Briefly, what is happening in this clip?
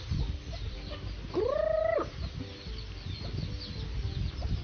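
Chicken calling.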